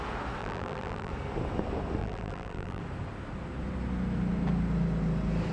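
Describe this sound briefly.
Road traffic.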